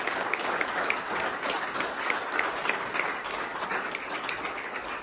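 A roomful of people applauding, with many hand claps overlapping, easing off near the end.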